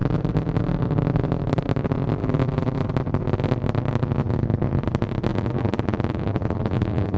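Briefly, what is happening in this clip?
The Delta IV Heavy's three RS-68A engines firing in flight: a steady, dense crackling rumble with no break.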